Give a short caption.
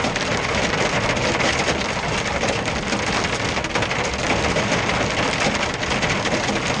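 Hail and heavy rain pelting a truck's windscreen and cab, a steady dense clatter of countless small hits, heard from inside the cab.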